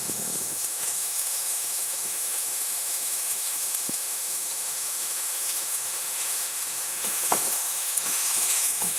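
Sliced onions and raw chicken pieces sizzling in hot oil in a non-stick kadai as the chicken is added, a steady hiss with a few light clicks. The sizzle grows a little louder about seven and a half seconds in.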